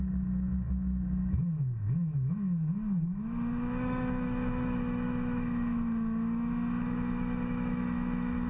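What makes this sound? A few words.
motorcycle engine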